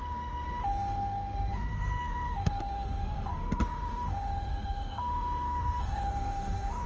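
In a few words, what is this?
siren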